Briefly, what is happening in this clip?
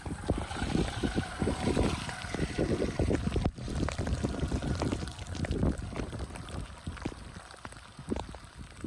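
Gusty wind buffeting the microphone in the rain, crackling and rumbling throughout.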